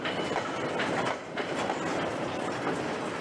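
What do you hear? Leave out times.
A long train of loaded grain hopper cars rolling past, the wheels clattering over rail joints with a steady rattle and frequent sharp clicks.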